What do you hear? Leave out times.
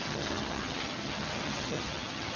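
High-pressure rinse wand of a self-serve car wash spraying water onto a car's body panels: a loud, steady hiss of spray.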